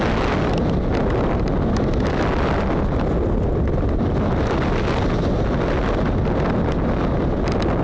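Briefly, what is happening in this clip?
Wind rushing over the microphone of a camera mounted on a flying HQ Fazer XXL power kite.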